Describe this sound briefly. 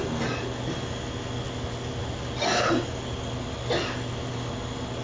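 Pen-style tattoo machine running steadily with a low hum as its needle shades practice skin.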